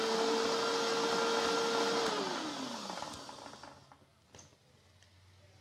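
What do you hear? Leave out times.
A few light clicks and knocks as the steel jar is handled and set on its base.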